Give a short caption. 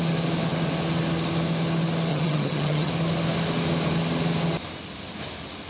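Piper PA-28's piston engine and propeller at full power, a loud, steady drone heard from inside the cabin during the takeoff and climb-out.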